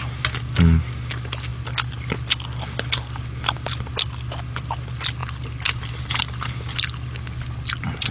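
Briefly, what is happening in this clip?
Close-up chewing of a pan-fried dumpling (gun-mandu), with sharp, irregular crisp crunches over a steady low hum.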